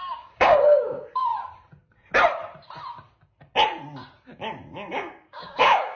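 Shiba Inu barking at a plush toy duck: four sharp barks about one and a half to two seconds apart, with softer, shorter sounds in the gaps between them.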